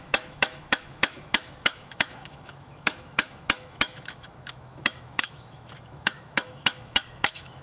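Hammer tapping a flat-blade screwdriver under the lip of a rear differential's pinion seal, about three sharp metallic taps a second to work the seal loose; the taps thin out and stop near the end.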